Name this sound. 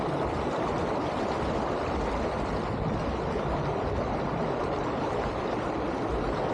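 boat hull water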